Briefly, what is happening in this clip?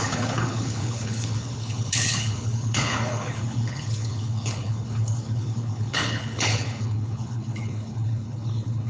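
Kachori deep-frying in a kadhai of hot oil, a steady sizzle over a low steady hum.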